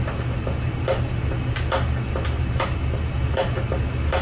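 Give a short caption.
Small screws being hand-driven into a model airplane wing with a screwdriver.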